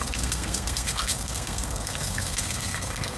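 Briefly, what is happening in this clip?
Pork belly sizzling on a hot iron grill plate: a steady hiss of frying fat with frequent sharp pops and spatters.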